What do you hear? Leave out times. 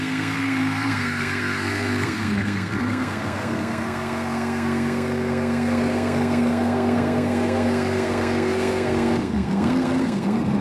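Lifted Ford Bronco mud truck's engine held at high revs as it churns its big tires through mud. The pitch drops and swoops back up several times as the throttle is let off and floored again.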